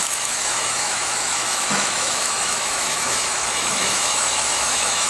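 Electric heat gun blowing hot air steadily over PVC shrink film.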